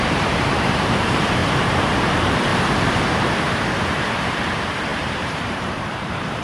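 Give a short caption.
Waves breaking on a beach.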